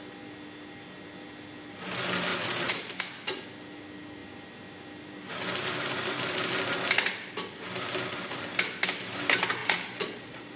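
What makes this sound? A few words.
sewing machine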